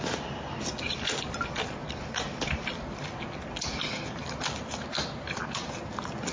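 Close-up eating sounds: a piece of shellfish being bitten and chewed, with wet smacks and irregular sharp mouth clicks, a few a second at times.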